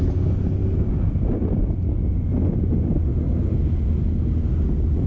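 Heavy wind buffeting on a helmet-mounted camera's microphone while riding a motorcycle, with the bike's engine running underneath as a steady low rumble.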